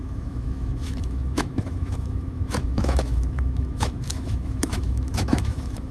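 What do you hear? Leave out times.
Thick, soft slime squeezed and stretched by hand, giving irregular sticky pops and crackles over a low squishing rumble.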